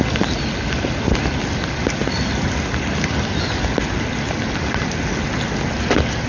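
Outdoor ambience: a steady low rumble with scattered sharp ticks, roughly one a second.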